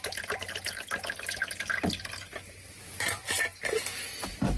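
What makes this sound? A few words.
water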